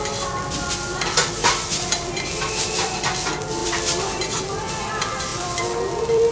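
Garlic fried rice sizzling on a teppanyaki steel griddle as two metal spatulas chop, scrape and turn it. Repeated sharp clicks and scrapes of steel on the hot plate sound over a steady frying hiss.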